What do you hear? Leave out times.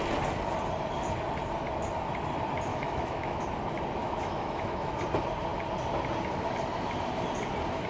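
Inside a Class 156 Super Sprinter diesel multiple unit on the move: the steady drone of its underfloor diesel engine and transmission, with the wheels rumbling on the track.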